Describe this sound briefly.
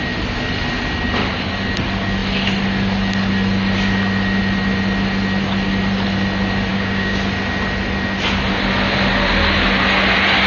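Steady electrical hum of refrigerated vending machines.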